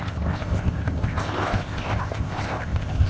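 Light splashing and sloshing of hands groping through shallow muddy water, over a low rumble of wind on the microphone.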